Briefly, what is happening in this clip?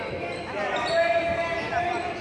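Basketball bouncing on a hardwood gym floor, a few separate thuds, under steady spectator chatter in a large, echoing gym.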